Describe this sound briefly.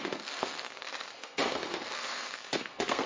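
Consumer fireworks going off in rapid succession.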